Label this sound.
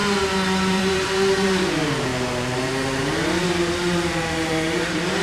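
chainsaw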